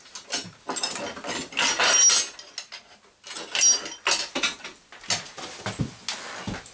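Metal hand tools and parts clattering and clinking on a workbench in irregular bursts, some with a bright metallic ring, then a few short dull knocks near the end.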